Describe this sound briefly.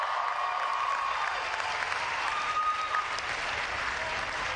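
A large hall audience applauding steadily, with a few drawn-out calls from the crowd rising over the clapping.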